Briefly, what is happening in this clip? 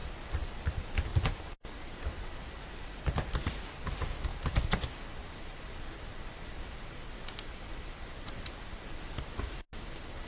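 Typing on a computer keyboard: irregular keystrokes in short runs with pauses between them.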